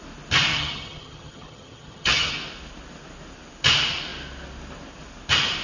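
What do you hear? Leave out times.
Loaded barbells with rubber bumper plates being deadlifted, the plates striking the rubber gym floor at the bottom of each rep.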